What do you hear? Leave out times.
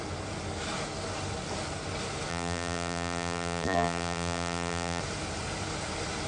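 A steady low sizzle of a prawn and cluster-bean curry cooking down on a high gas flame as its last moisture dries off.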